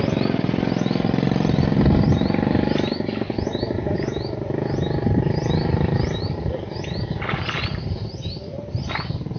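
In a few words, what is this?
bird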